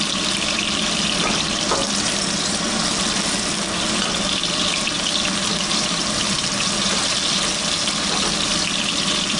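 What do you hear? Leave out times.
A few clicks from a gas stove's knob.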